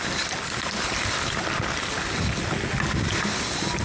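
Batter-coated raw banana fritters deep-frying in hot oil in an earthen pot, the oil sizzling steadily. A few sharp clicks and light knocks come from a wooden slotted spoon and a wire-mesh strainer as they scoop the fritters out.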